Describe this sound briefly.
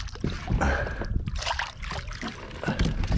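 Fish being landed into a plastic kayak, with irregular splashing, knocking and thrashing against the hull and deck. Quieter handling clicks and rustles follow after a short break.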